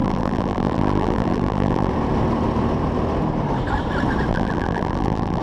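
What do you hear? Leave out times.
Go-kart running at speed around an indoor track, heard from onboard: a loud, steady motor noise without a break.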